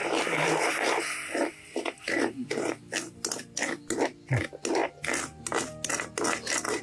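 A long-handled spatula scraping around a metal wok as white sugar is stirred into hot, darkened caramel syrup. After about two seconds of continuous scraping it settles into quick, even strokes, about four a second, before turning into a dense continuous scrape again near the end.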